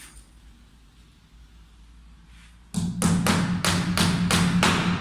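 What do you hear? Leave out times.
Small hammer striking at the edge of a CNC router's MDF spoilboard in two quick runs of blows, about eight or nine each.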